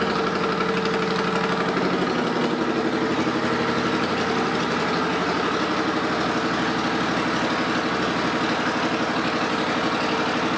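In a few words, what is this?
motorcycle engine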